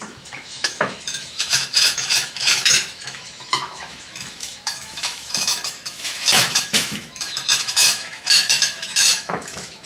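Eating noise at a table: irregular clinks and scrapes of utensils and dishes, with rustling of paper food wrappers, coming in clusters.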